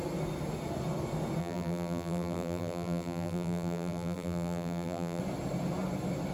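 Steady drone of aircraft and ground equipment on an airport apron, with a strong low hum.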